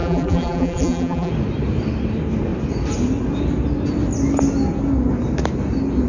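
Outdoor ambience: a steady low background rumble with small birds chirping now and then in short, high, falling calls. A single sharp click stands out as the loudest sound about midway, with a fainter one a second later.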